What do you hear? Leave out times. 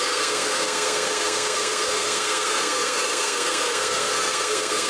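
Belt grinder running with a steady hum, with several short stretches of hissing as a piece of hardened O1 tool steel is pressed to the belt, throwing sparks. The steel is being ground to bright spots before tempering.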